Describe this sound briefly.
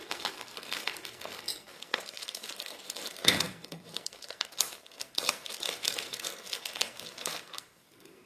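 Clear plastic packaging bags crinkling and rustling as they are handled and opened, broken by a few sharp knocks.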